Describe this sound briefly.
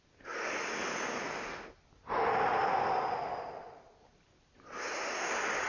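A man taking slow, deep breaths in and out through the mouth, about four full breaths.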